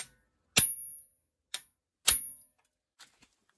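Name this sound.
hammer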